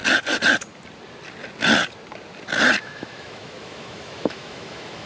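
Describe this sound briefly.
Folding hand saw cutting green wood: a quick run of about seven short rasping strokes.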